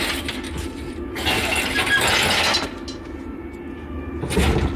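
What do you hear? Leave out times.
Metal clunks, rattling and scraping from work on the engine and engine bay as a car engine is worked out of the car.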